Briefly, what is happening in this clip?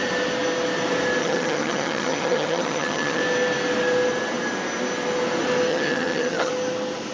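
Hoover PowerScrub XL carpet cleaner running in suction-only mode, its motor giving a steady whine over a rush of suction air.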